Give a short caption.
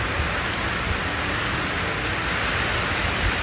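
Steady rain falling into a shallow puddle, a continuous even hiss of drops splashing on standing water.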